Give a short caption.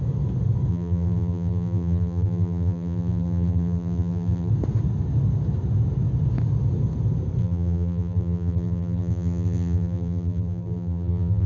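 Steady low rumble of a moving passenger train heard from inside the carriage, with a few faint clicks.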